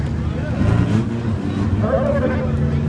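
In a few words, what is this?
race cars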